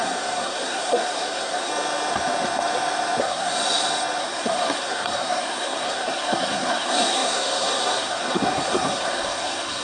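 Underwater sound heard through a camcorder's dive housing: a steady hum with scattered small clicks, and a short hiss about every three seconds, typical of a scuba diver breathing through a regulator.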